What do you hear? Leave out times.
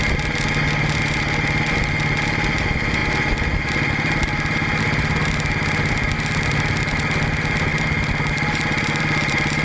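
Royal Enfield motorcycle engine running steadily as the bike cruises along a road, its even engine note holding without revving up or down.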